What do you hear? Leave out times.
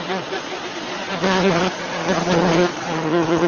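Yellowjacket wasps buzzing in flight close by: a loud, low, wavering wing drone.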